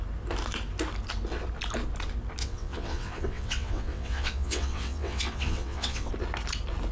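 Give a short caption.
Close-up mukbang eating sounds: chewing and crunching mouthfuls of rice, curry and raw salad eaten by hand, with many short wet mouth clicks over a steady low hum.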